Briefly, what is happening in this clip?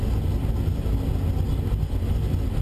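V8 of a Chevrolet IROC Camaro, a 383 cubic-inch engine with Holley HP EFI, idling steadily with a low, even note, heard from inside the cabin.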